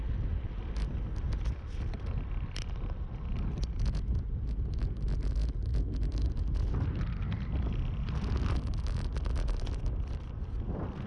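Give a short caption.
Wind buffeting the microphone of a handlebar-mounted camera on a road bike riding at speed, a loud steady rumble mixed with tyre noise on asphalt. Frequent short clicks and rattles run through it.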